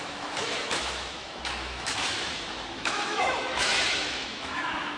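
Ice hockey play at close range: several sharp cracks of sticks striking the puck and the puck hitting the boards. About four seconds in, skates scrape and hiss across the ice in a hard stop.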